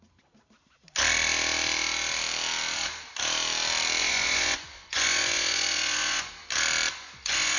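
Graco TrueCoat 360 VSP handheld airless paint sprayer's piston pump buzzing loudly while the trigger is held, in five bursts of one to two seconds, starting about half a second in, with short breaks between passes.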